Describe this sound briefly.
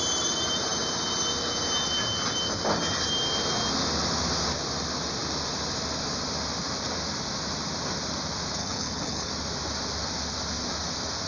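Passenger train heard from on board while running in rain: a steady rumble of wheels on rail.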